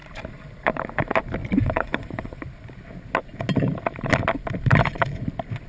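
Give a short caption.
Underwater handling noise from a diver's camera in its waterproof housing.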